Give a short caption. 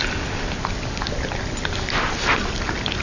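Siberian husky puppies eating, a busy patter of small irregular smacking and chewing clicks.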